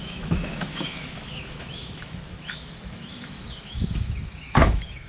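Songbirds chirping in the trees, short scattered calls, with a high, even buzzing trill joining about two and a half seconds in. A single loud thump comes near the end.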